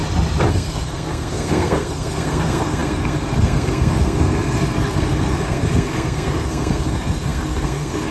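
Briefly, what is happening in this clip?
Bucyrus-Erie 50-B steam shovel working, its steam engine running with a loud hiss of escaping steam.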